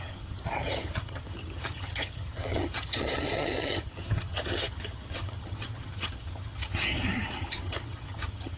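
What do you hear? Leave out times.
Close-miked eating of bibim-guksu noodles.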